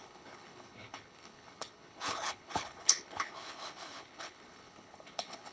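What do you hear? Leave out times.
Handling noise as a camera is repositioned by hand: scattered rubs, scrapes and small clicks.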